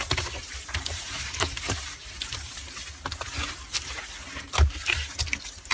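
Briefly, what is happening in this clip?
Wet mud slapped and smoothed by hand onto earthen pit walls: scattered slaps and scrapes.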